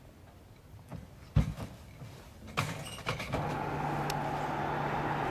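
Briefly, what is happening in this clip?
A couple of knocks and metallic clicks.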